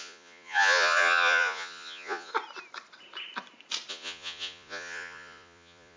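A sharp whack from a big pleated paper fan about half a second in, then a second of shrill wavering cries and laughter. A quick run of short sharp sounds follows near the middle.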